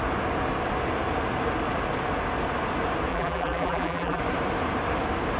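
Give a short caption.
Steady cabin noise of an airliner in cruise flight: an even rush of engine and airflow noise with a faint steady hum underneath.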